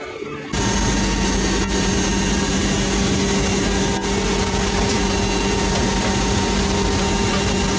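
Loud, steady engine drone and rushing air inside the hold of a cargo aircraft with its rear ramp open in flight. It starts suddenly about half a second in and holds level.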